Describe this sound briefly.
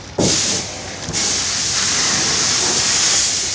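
Aerosol spray paint hissing in bursts.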